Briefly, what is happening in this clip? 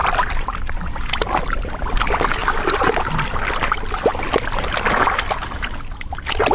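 Shallow muddy water splashing and sloshing, with many short, irregular splashes, as it is worked through by hand.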